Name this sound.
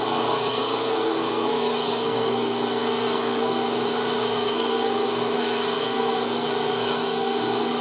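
lathe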